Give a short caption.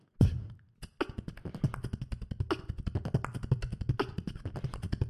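Solo beatboxing into a handheld microphone over a PA: a continuous rhythmic beat of deep bass sounds and sharp clicking snares and hi-hats, broken by a few brief pauses.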